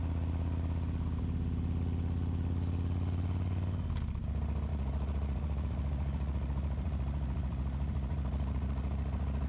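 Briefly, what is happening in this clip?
2022 Harley-Davidson Low Rider S's Milwaukee-Eight 117 V-twin running under way on the road, its exhaust note rising and falling with the throttle.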